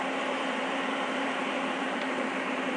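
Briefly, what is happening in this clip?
Fully involved burning wooden building crackling steadily, over a constant low mechanical hum.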